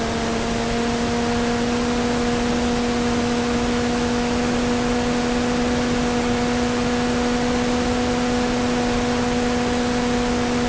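Electric motor and propeller of a flying-wing RC plane running at steady cruise throttle: a steady hum with two higher overtones over constant hiss.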